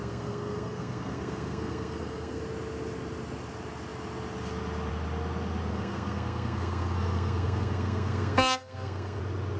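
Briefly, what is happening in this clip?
Class 43 HST power car's diesel engine running as the train moves along the platform and passes close.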